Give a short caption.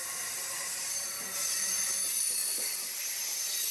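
Amtrak Northeast Regional train's Amfleet passenger coaches rolling past close by, wheels running over the rails.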